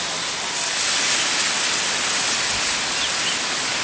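Steady outdoor field ambience: an even hiss that grows a little louder about a second in, with two faint short chirps past the middle.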